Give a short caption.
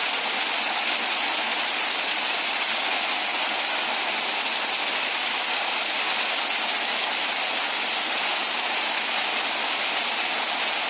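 Heavy rain pouring onto a flooded yard, drops splashing into standing water as a steady, even hiss.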